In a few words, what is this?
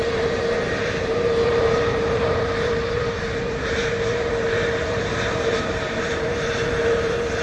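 jet engine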